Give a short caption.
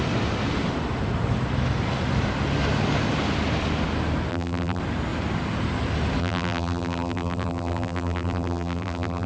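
Small coastal cement carrier passing close, its diesel main engine a steady low drone under the rush of water along the hull and wake, with wind on the microphone.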